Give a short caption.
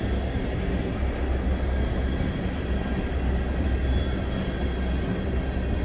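Freight train of empty ethanol tank cars rolling past: a steady rumble of the steel wheels on the rails.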